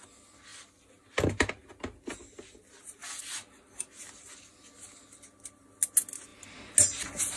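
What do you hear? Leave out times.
Cordless drill-driver running in several short bursts as it backs screws out of a demolition hammer, with clicks and knocks of parts and tools being handled between the bursts.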